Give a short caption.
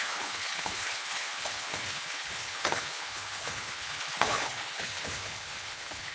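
Masala of onions, tomatoes and green chillies sizzling in an oiled frying pan while it is stirred with a metal spoon. The spoon scrapes and taps sharply against the pan about half a dozen times.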